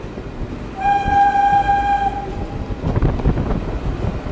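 Train horn sounding one steady blast of about a second and a half, starting about a second in, over the rumble of a moving passenger train; the rattle and clatter of the coach grow louder near the end.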